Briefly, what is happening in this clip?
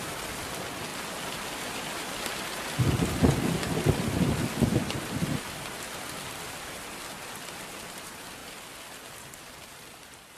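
Steady rain falling.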